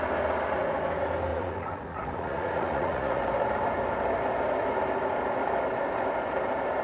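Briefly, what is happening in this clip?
Timken-type oil wear tester running: its electric motor spins the steel ring against the test block in engine oil, a steady machine whine with a grinding edge. This is the warm-up run that heats the oil before the test.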